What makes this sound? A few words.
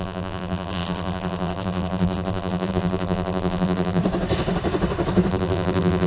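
steam train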